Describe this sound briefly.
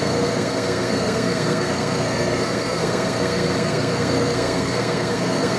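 Metal lathe running steadily, its spindle and motor giving a constant hum, while a small part held in a 5C collet is machined.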